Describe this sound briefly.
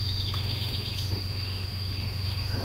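Outdoor field ambience: a steady high insect drone over a low hum, with stretches of quick, rapid chirping from birds that come and go.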